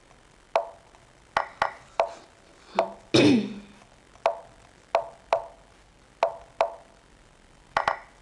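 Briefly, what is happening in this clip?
Online chess move sounds.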